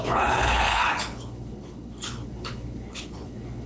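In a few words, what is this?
sigh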